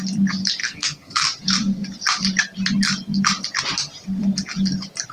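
Close-miked chewing of fried quail: a dense, irregular run of wet crackles and crisp crunchy clicks, with a low hum that pulses with each bite.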